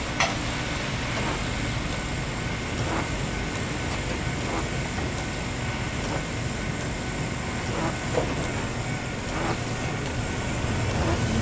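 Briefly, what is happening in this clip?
Fukui Railway 735-type tram standing at the platform, a steady hum with scattered light clicks and knocks.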